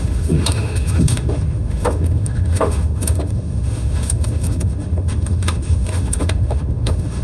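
Scattered sharp clicks and taps of an oil cooler line's end fitting knocking against the metal fittings of the oil sandwich plate as it is worked into place, over a low steady hum.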